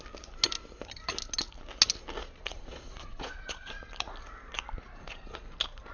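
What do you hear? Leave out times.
Close-miked crunching and chewing of a crispy fried Kurkure-coated burger: sharp crackles throughout.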